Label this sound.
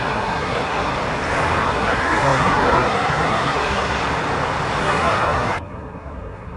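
ambient noise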